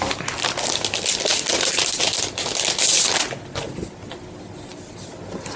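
Paper and packaging rustling and crinkling as a stack of art prints is pulled out and handled, a quick run of small crackles that stops a little past halfway.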